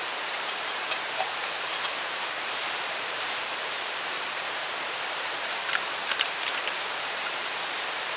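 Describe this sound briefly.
Steady rushing hiss with a few light clicks and knocks as a steel mug is set on a small wood-burning stove and a water bottle is handled.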